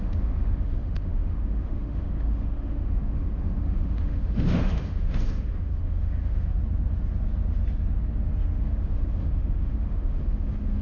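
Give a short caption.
Interior of an ADL Enviro400 double-decker bus on the move: a steady low diesel drone whose engine note shifts up and down as the bus speeds up and slows. Occasional rattles and knocks from the bodywork.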